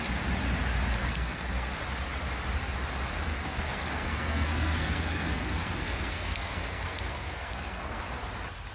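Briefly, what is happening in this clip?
Steady rain falling in woodland, with a low rumble underneath.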